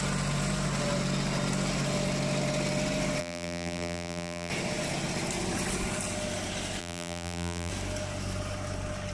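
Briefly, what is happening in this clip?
John Deere 5310 tractor's three-cylinder diesel engine running under load as it pulls a hydraulic disc harrow through the soil.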